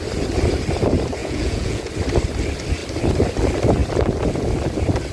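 Wind buffeting the microphone on a small boat at sea: an uneven low rumble that rises and falls with the gusts.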